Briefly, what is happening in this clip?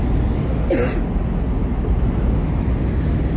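Diesel train idling at a station platform, a steady low rumble.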